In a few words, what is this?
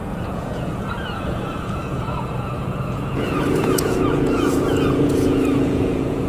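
engine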